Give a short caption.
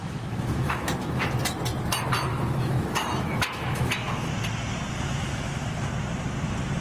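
Engine running steadily with a low hum.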